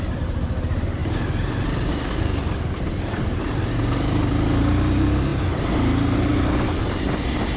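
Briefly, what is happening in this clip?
Motorcycle engine running while the bike is ridden over a rough, rocky dirt road.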